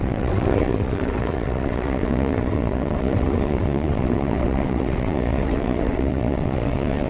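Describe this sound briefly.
Marine Corps CH-53 heavy-lift helicopters flying past with sling loads: steady, loud rotor and turbine noise with a strong low rumble.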